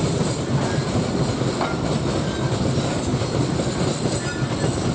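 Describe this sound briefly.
A train passing close by: steel wheels rumbling and clattering on the rails, with a few brief high wheel squeals.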